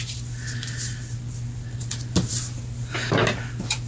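Light handling of fabric and an index card on a wooden tabletop: a few faint taps, then one sharper knock about three seconds in, over a low steady hum.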